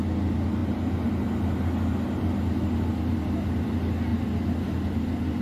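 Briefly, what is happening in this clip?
Heavy diesel truck engine running steadily at idle, a deep, even drone.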